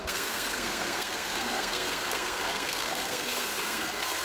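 Water spraying from a salon shampoo-basin hand sprayer onto hair: a steady hiss that starts abruptly a moment in and holds even throughout.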